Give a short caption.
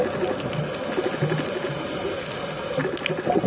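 Scuba diver breathing through a regulator underwater.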